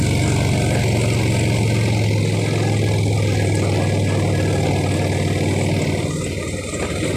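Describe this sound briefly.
Motor scooter engine running steadily while riding, under a broad rush of wind over the microphone.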